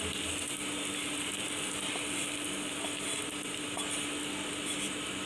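Thick cooked apple jam being tipped from a pan into a glass bowl: faint soft clicks from the utensil and pan about one and a half, three and a half and five seconds in, over a steady low hum.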